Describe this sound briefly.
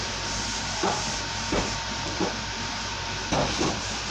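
A small white Chihuahua crunching and chewing a hard dog biscuit.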